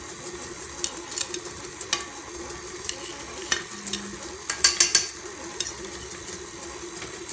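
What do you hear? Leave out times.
KitchenAid Artisan stand mixer running steadily on low speed, its flat beater churning through dry flour mixture as clumps of butter are added.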